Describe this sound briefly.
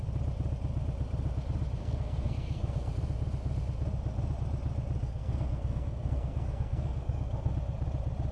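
2015 Harley-Davidson Ultra Limited's Twin Cam 103 V-twin running on the move.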